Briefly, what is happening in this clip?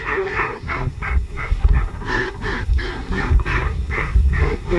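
A flock of waterfowl calling overhead: many short, rapidly repeated calls from several birds at once, overlapping throughout, over a low rumble.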